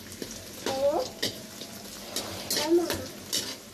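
Sliced onions sizzling in hot oil in a metal kadai, stirred with a slotted metal spatula that scrapes and clinks against the pan several times. The onions are being fried to light golden.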